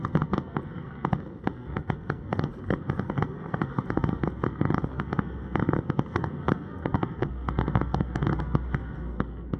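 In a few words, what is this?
fireworks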